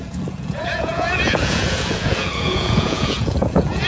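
Drag car at the start line, engine running and tyres squealing in a burnout that swells about two seconds in and fades near the end, with nearby voices and a steady low rumble.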